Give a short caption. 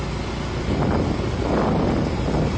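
Wind buffeting the microphone: a loud, steady rumble that swells and eases in gusts.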